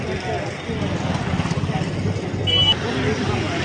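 Men's voices talking in a street, over a low rumble of passing traffic, with a motorcycle going by close near the end. A brief high tone sounds a little under three seconds in.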